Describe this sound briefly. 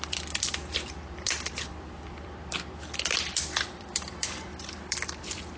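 Thick, glossy slime being stretched, folded and squeezed by hand, giving irregular sharp pops and crackles as trapped air bubbles burst. A faint low hum runs underneath.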